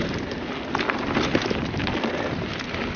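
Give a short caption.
Transition Spire mountain bike being ridden on a dirt trail: tyres rolling over dirt and rocks, with many small clicks and rattles over a steady rushing noise.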